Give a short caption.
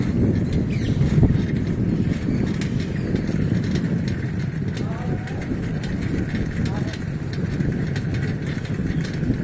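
Wind buffeting the microphone of a moving handheld phone.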